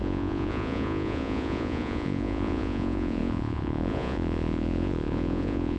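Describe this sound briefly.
Yamaha WR450F dirt bike's single-cylinder four-stroke engine pulling along a rocky track, its revs rising and falling with the throttle.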